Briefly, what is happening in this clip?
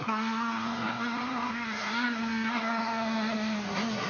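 Rally cars driven hard through tarmac bends one after another, among them a Mitsubishi Lancer Evolution and a Renault Clio, engines revving high with quick gear changes and some tyre squeal.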